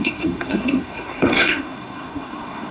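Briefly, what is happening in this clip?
Metal fork and knife clinking and scraping against a plate.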